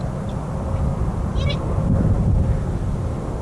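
Wind rumbling on the microphone, with a few brief high-pitched chirps near the start and about one and a half seconds in.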